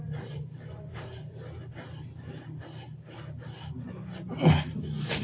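A man panting hard from exertion during a set of push-ups, in quick, even breaths about two to three a second. Near the end come a couple of louder, heavier breaths.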